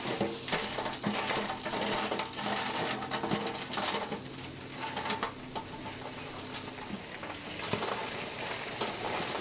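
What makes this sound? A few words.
dump truck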